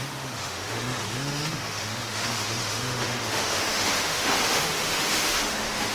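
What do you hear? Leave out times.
Quad outboard engines of a Freeman sport-fishing catamaran running, a low hum that wavers and shifts in pitch, over the steady rush of surf and choppy water.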